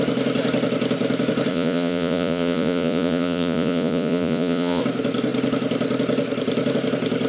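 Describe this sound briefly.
Harley-Davidson V-Rod's liquid-cooled V-twin idling steadily through a Mark Daynes custom exhaust, an even, pulsing exhaust note that does not rev.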